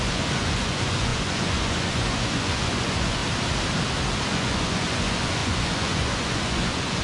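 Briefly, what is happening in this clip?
Waterfall in full flow pouring over rocks close by: a loud, steady rush of water.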